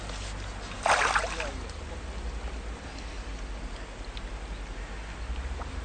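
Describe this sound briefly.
Wind rumbling on the microphone.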